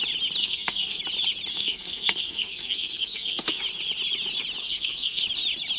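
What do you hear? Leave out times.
A flock of day-old broiler chicks peeping continuously: many high-pitched cheeps overlapping into a steady chorus, with a few faint clicks.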